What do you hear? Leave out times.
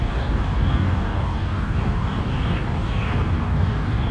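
Steady outdoor background rumble.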